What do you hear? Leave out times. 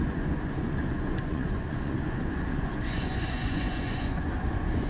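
Steady rush of wind and rolling noise from a racing bicycle at speed.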